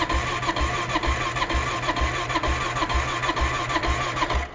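Kawasaki KLR 650's electric starter cranking its single-cylinder engine slowly, without it catching. A whining starter runs under a heavy pulse about twice a second, the sluggish cranking of a low battery after the bike has sat for a while. The cranking stops near the end.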